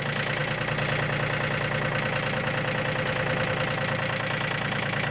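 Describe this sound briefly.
RK37 compact tractor's diesel engine running steadily while the tractor is driven.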